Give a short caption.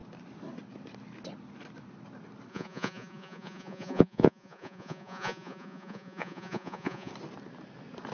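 Cardboard toy box and plastic packaging being handled and opened: irregular clicks, rustling and crinkling.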